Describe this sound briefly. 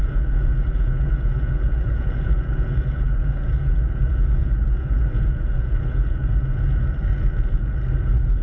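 Steady wind rush and road noise on a bicycle-mounted camera's microphone while riding along a road.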